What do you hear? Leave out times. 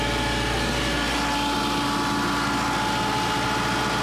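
XA 175 towable 175-CFM diesel air compressor running at a steady speed. Its engine is running hot, with coolant near 240°F, which the owner puts down to poor coolant circulation and a possibly worn water pump.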